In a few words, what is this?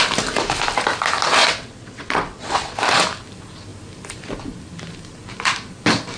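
mailer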